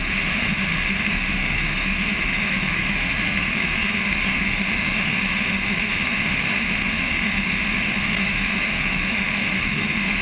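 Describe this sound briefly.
Steady loud rush of wind over a wing-strut-mounted camera on a single-engine Cessna in flight, mixed with the plane's engine drone.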